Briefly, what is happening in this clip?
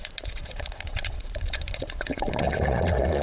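Scuba diver's exhaled breath bubbling out of the regulator, heard underwater.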